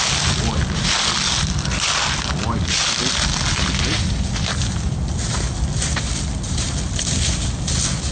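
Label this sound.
footsteps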